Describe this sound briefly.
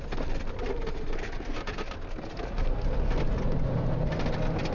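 Car engine and tyre rumble heard from inside the cabin while driving slowly, with scattered small knocks and rattles.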